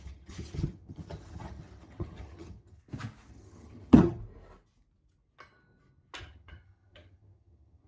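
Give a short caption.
Cardboard box being opened.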